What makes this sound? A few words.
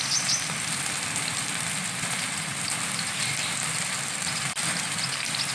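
sunbird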